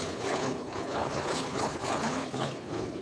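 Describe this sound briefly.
Rock bouncer buggy's engine revving hard again and again as it claws up a rocky hill.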